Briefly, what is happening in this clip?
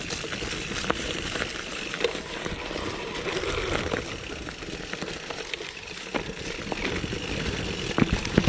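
Mountain bike rolling fast down a rough dirt forest trail, tyres on dirt and stones with many sharp knocks and rattles from the bike over bumps and roots.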